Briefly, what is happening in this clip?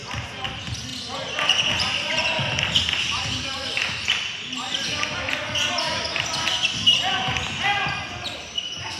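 Basketball game in play in a large gym: the ball bouncing on the court, sneakers squeaking, and indistinct voices of players and onlookers, all with a hall echo.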